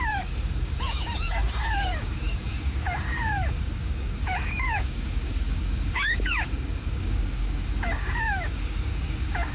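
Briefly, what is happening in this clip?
Bird calls played as a trapping lure.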